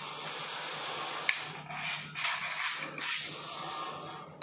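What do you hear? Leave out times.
Rustling and scraping as hands handle the electric scooter's plastic trim, metal frame and wiring.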